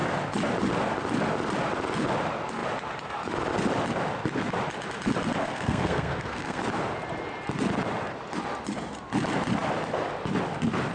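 Continuous small-arms fire from rifles and machine guns firing blanks in a WWII battle reenactment. Many shots overlap without a pause.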